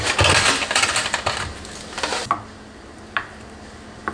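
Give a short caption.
Wooden spoon stirring milk with strawberry pieces in a tall drinking glass, knocking against the glass in a dozen or so irregular light clicks.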